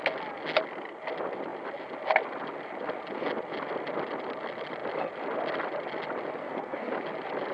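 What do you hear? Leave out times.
Road bike in motion heard from a camera on the bike: a steady rush of tyre and wind noise.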